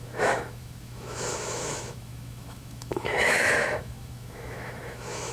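A woman breathing audibly through an exercise set: four soft breaths spaced a second or two apart, exhaling as she rows her arm up and inhaling as she lowers it, the loudest a little past halfway.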